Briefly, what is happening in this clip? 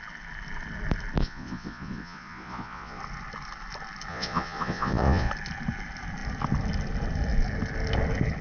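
Underwater sound picked up by a camera in a dive housing: scattered clicks and a faint drone.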